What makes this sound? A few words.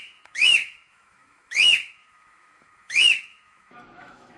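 cockatiel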